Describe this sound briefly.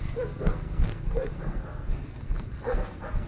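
Belgian Malinois giving a dozen or so short whining yelps at irregular intervals as it strains on the leash during a search, over a low rumble of wind on the microphone.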